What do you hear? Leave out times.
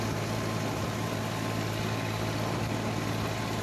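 Massey Ferguson 240 tractor's three-cylinder diesel engine running steadily as the tractor drives along at an even speed, heard close to its upright exhaust stack with a constant low drone.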